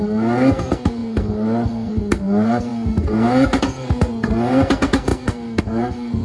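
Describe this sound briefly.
Parked car's engine being revved over and over in quick blips.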